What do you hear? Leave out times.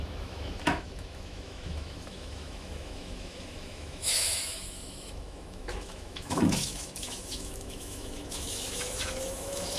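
Mains water hissing and spraying out of a thin clear tube fed through brass hose fittings from a shower hose.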